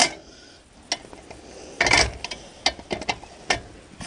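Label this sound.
impact wrench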